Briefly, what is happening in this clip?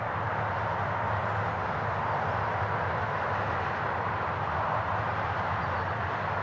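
Jet engines of an Air Canada Airbus A330-300 on final approach, passing low overhead.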